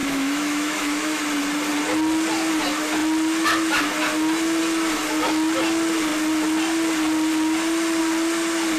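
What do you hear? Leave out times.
Electric blender blending a sauce.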